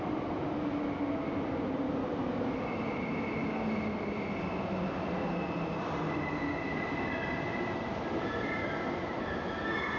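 Tokyo Metro 8000 series subway train pulling into an underground station and braking. Its running hum falls in pitch as it slows, under a high squeal from the wheels and brakes that grows sharper in the last couple of seconds as the train comes to a stop.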